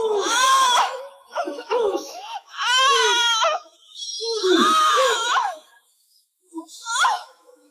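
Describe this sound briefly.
A woman wailing and crying out in a string of loud, high-pitched, arching cries, about six of them, with short breaks between.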